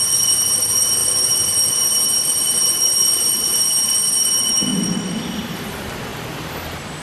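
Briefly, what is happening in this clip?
Altar bells rung at the elevation of the chalice during the consecration at Mass.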